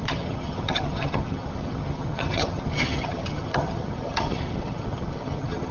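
Irregular light metallic clicks and taps, about eight of them, from a bent steel pick working at the inner end of a new rubber power steering rack boot where it seats on the rack housing. A steady low hum runs underneath.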